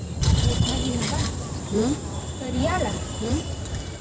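A person's voice, indistinct, in short phrases that rise and fall in pitch. A few low thumps come about half a second in.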